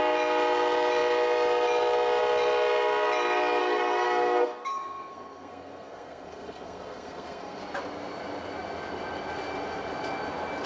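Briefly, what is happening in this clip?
Freight diesel locomotive's air horn sounding a chord of several notes: a short toot.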